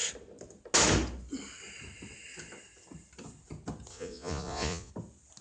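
Plastic dashboard trim snapping free of its clips with one loud crack about a second in. After it come scattered clicks and rustling as the loose plastic piece is worked free, and a smaller click near the end.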